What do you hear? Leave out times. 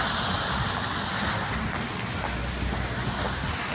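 Fountain water splashing.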